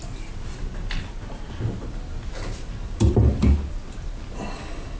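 A few light knocks and clicks, and a louder double thump a little over two and a half seconds in.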